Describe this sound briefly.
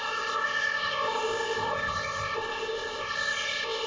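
Two German two-tone emergency-vehicle sirens (Martinshorn) on an ambulance and an emergency doctor's car, each alternating between two notes.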